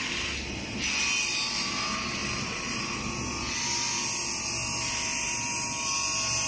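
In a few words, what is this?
circular saw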